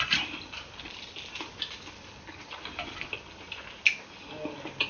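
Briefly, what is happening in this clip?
A person chewing and eating close to the microphone, with scattered light clicks of a plastic fork against a plate.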